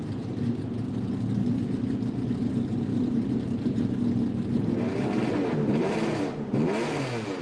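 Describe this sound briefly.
Cosworth GAA 3.4-litre DOHC V6 of a 1974 Ford Capri RS 3100 Group 2 race car warming up, its throttle blipped again and again so the revs rise and fall.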